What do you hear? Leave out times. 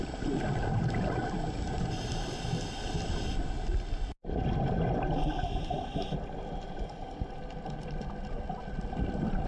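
Underwater sound of a scuba dive heard through the camera housing: a steady rushing water noise.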